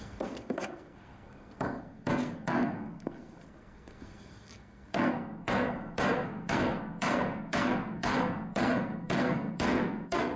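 Hammer driving a nail into a wooden board: a few light taps to set the nail, then a steady run of about a dozen blows, roughly two a second.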